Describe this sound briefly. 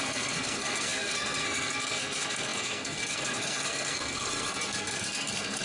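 BL30 colour sorter running on roasted peanuts: a steady mechanical clatter of nuts rattling through its stainless-steel feeder and chutes, with rapid fine clicking throughout.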